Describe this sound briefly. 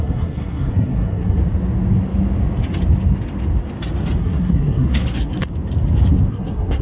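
Outdoor parking-lot ambience: an uneven low rumble throughout, with a few sharp clicks scattered through it.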